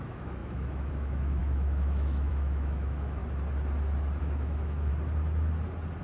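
A low, steady mechanical rumble that swells about half a second in and eases off near the end.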